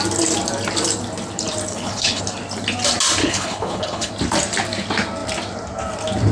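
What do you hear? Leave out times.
Kitchen tap running into a stainless steel sink as a cat is rinsed and rubbed by hand under it, the water splashing off its fur, with a few sharp knocks.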